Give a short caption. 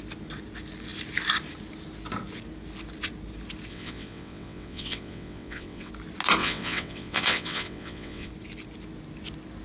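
Glossy slime being pressed by hand: scattered soft sticky clicks.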